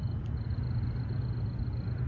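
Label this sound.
locomotive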